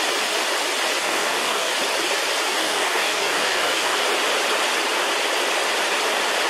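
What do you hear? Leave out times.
Small waterfalls spilling down steep rock ledges: a steady, even rush of falling water.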